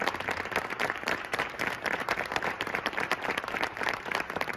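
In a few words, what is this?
applause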